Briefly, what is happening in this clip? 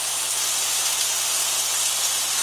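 Cube steaks frying in a skillet: a low, steady sizzle with a few faint crackles.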